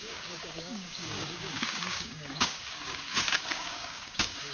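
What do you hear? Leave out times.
An Asian elephant feeding on cut grass stalks.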